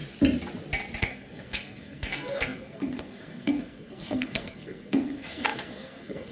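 Champagne flutes being handled and set down on a wooden table: a scatter of light glass clicks and knocks, with a few short high rings.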